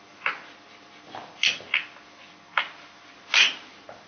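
Chalk tapping and scraping on a blackboard as a word is written: a run of about six short, sharp clicks, the loudest near the end.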